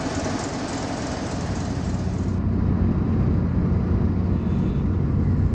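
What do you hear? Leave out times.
ABC marine diesel main engine running in the engine room.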